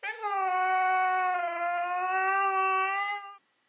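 A Siberian husky howling: one long note held at a nearly steady pitch for over three seconds.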